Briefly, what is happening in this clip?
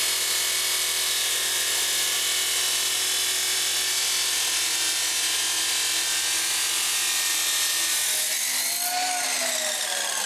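Abrasive cut-off saw (chop saw) cutting through steel: a steady, loud grinding whine over the motor's hum.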